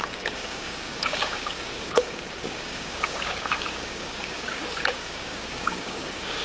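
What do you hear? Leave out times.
A French bulldog splashing in shallow stream water as it noses and wades after small fish.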